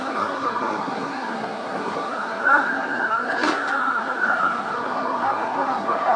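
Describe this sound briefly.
Fire engine sirens.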